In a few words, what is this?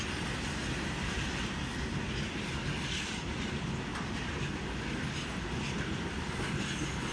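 goods train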